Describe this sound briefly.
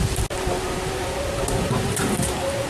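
Kick scooter banging and clattering on a thin board as the rider tries a trick again and again.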